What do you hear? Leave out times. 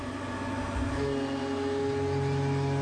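Tormach 770M CNC mill cutting 6061 aluminium with an end mill, roughing out a pocket.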